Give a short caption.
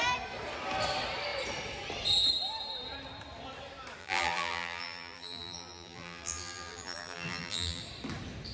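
Basketball game in a gym: a ball bouncing amid the voices and shouts of players and crowd, echoing in the large hall.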